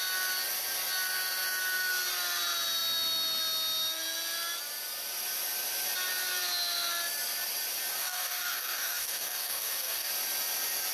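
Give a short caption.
Electric router with a spiral bit cutting into wood: a steady high motor whine mixed with the rasp of the cut. The pitch sags a little as the bit bites in.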